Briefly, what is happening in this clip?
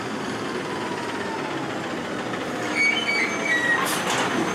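Side-loading garbage truck with an automated gripper arm (Heil Durapack 7000 body).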